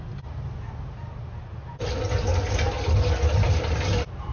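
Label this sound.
water tap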